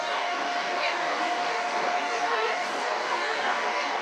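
Small harbour boat's engine running steadily while under way, a constant drone with one held whine, mixed with the rush of water and wind past the hull.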